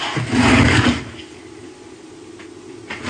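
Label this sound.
water pouring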